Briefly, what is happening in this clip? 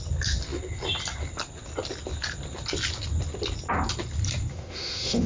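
Puchka (pani puri) being eaten: crisp hollow shells crackling and crunching between the teeth, with wet chewing.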